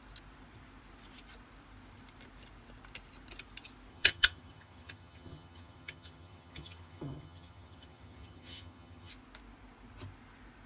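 Small sealed lead-acid battery being handled as its plastic top cover is pressed back on: two sharp plastic clicks about four seconds in, then a few dull knocks against the table. A low steady hum runs underneath.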